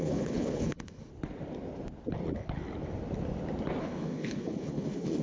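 Handling noise as a hooked bluegill is unhooked by hand: irregular sharp clicks and taps from the hook, rod and fish, over a steady low noise.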